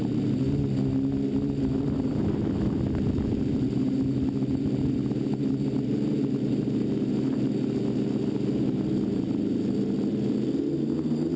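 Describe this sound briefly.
Electric motors and propellers of an FPV quadcopter buzzing in flight, heard from the camera on board, their pitch shifting up and down with the throttle.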